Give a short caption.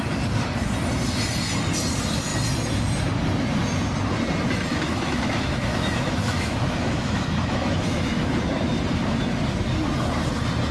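Double-stack intermodal freight train rolling past: a steady rumble of wheels and cars on the rails.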